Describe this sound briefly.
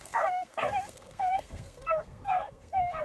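Beagles baying on a rabbit's trail.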